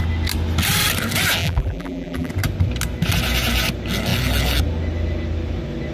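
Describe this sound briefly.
Cordless DeWalt driver spinning in several short bursts as it drives the screws of an amplifier's speaker terminal block, with scraping of the bit and wire.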